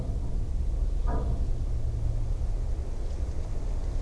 Collapsed metallic watertower still laying on the ground. The locals told me the watertower collapsed from the strong wind. Small omni mics and geophone were used in this recording.